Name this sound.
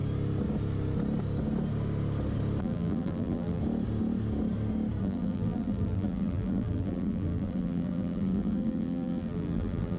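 ATV engine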